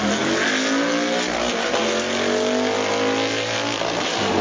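Drag-racing cars, one of them an Ultima GTR with a Chevrolet V8, accelerating hard down the strip. The engine note climbs in pitch and drops back at gear changes about one and a half and four and a half seconds in.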